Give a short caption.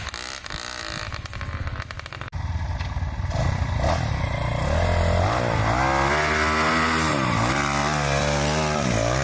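Dirt bike engines revving hard and unevenly as trail bikes claw up a steep, slippery dirt climb, the pitch rising and falling with the throttle.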